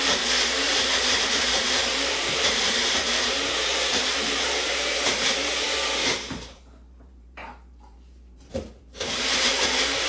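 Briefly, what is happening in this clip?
Small countertop blender pureeing chipotle chilies in adobo sauce.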